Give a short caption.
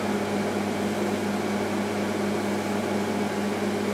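Steady electrical hum with a low pitch under an even fan-like hiss, from the powered-up bench test equipment and valve transceiver.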